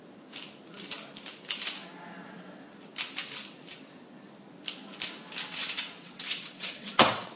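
Dayan ZhanChi 3x3 speed cube being turned fast, its plastic layers clicking in quick runs with short pauses between them. About seven seconds in comes one loud sharp knock as the solve ends and the timer is stopped.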